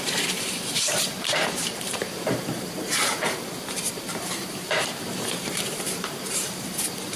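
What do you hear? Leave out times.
Craft paper rustling as it is handled, and fingers rubbing a small piece of cardboard flat onto the glued paper, in scattered brief rustles and scrapes.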